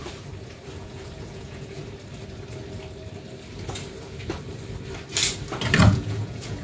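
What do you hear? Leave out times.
Metal pots, pans, lids and utensils knocking together on a gas stove.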